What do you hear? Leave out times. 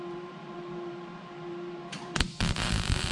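Lincoln Power MIG 260 MIG welder running a bead with 0.035 solid wire under argon/CO2 shielding gas.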